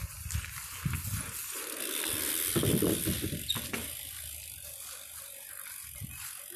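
Bicycle freewheel ticking as a small BMX bike coasts, with its tyres rolling on asphalt; the rolling noise grows to a louder rumble about three seconds in, then fades.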